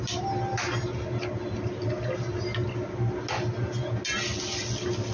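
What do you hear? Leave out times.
Metal spatula tapping and clicking on a hot teppanyaki griddle, a few sharp clicks.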